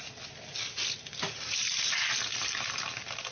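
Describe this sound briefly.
Gloved hands squishing and kneading wet, foamy paste, with a soaked sponge pressed into it: wet squelching that comes in irregular louder spells.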